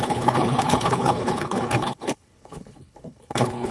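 Domestic electric sewing machine fitted with a walking foot, stitching through layered glove fabric in two runs: about two seconds of steady stitching, a brief jog, a pause, then stitching again from about three and a half seconds in.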